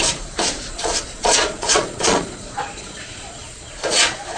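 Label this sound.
scraping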